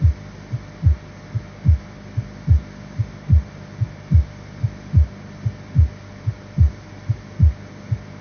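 Pulse throbbing in the arm's artery, heard through a stethoscope as the blood-pressure cuff is deflated: the Korotkoff sounds of blood forcing past the cuff, which mark the systolic pressure. Steady low thuds, a stronger and a softer one in turn, a little over one beat a second, over a low hum.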